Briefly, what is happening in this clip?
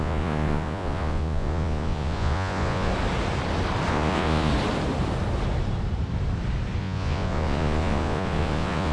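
Ocean surf breaking and washing up on a sandy beach.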